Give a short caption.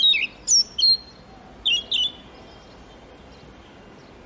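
Oriental magpie-robin singing.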